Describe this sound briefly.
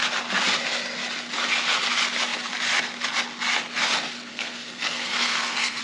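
Paper towel rubbing and scrubbing inside the metal case of an old Diebold safe lock, in irregular uneven strokes, wiping out built-up dirt and grime.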